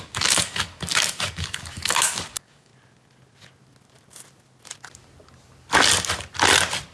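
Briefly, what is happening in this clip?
Slime being squeezed and pressed by hand. There are two runs of dense wet crackling and popping as trapped air bursts out.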